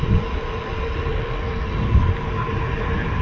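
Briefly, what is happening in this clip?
Gravel bike rolling fast on asphalt, a steady hum from the tyres and drivetrain.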